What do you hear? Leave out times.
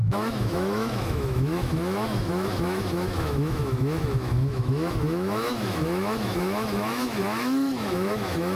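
Snowmobile engine revving up and down over and over as the rider works the throttle through deep snow.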